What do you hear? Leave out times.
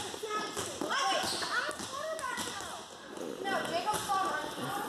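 Children's voices and shouts overlapping in a gym hall, with a ball bouncing and thudding on the floor now and then.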